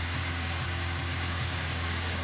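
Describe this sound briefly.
1983 Suzuki Katana GSX1100's air-cooled inline-four engine idling steadily on its first start after a full rebuild, with its choke sticking slightly.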